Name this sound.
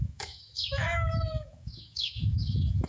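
cat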